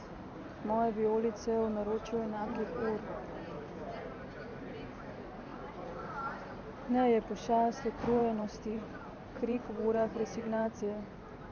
Secret listening to Eurydice, Celje, Slovenia - reading poems
reading Pier Paolo Pasolini poem with fragmented writings of my own realities (Petra Kapš)
first few minutes of one hour reading performance Secret listening to Eurydice 13 / Public reading 13 / at the Admission free festival.
13 June 2014, ~17:00